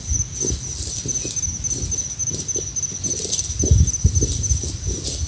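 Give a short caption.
Spotted doves on dry leaf litter.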